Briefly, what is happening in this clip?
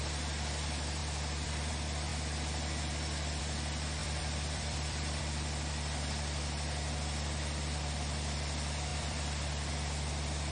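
Large band sawmill running steadily, a loud unchanging low machine hum.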